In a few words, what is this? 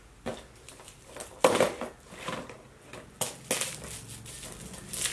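gift wrap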